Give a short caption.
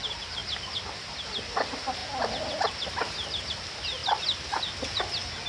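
A hen clucking and chicks peeping, many short calls one after another.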